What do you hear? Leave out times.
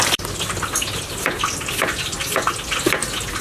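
Whole chickens deep-frying in hot oil in a large wok: steady sizzling and crackling with sharp pops of spattering oil.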